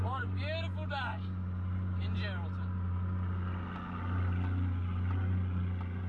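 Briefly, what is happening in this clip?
4WD engine running steadily under load while driving on soft sand, heard from inside the cabin as a loud, constant drone.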